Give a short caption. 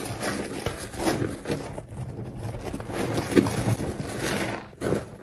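Hands squeezing and lathering a soaked, mushy bar of soap in thick foam: wet squelching and the fine crackle of popping bubbles.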